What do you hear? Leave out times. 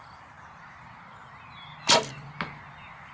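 A recurve bow shot.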